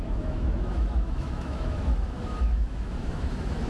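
Wind buffeting the microphone as a loud, gusty low rumble, over the general noise of a city street with traffic.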